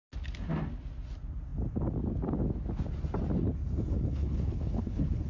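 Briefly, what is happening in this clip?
A vehicle engine running steadily as it tows a loaded trailer across a field, with knocks and rattles from the trailer along the way.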